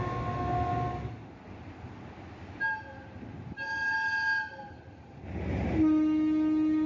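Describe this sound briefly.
Diesel locomotive air horns sounding.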